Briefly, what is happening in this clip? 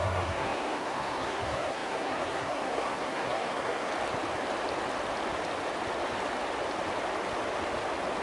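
River water rushing steadily over a shallow, stony riverbed.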